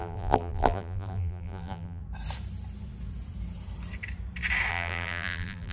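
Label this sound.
slime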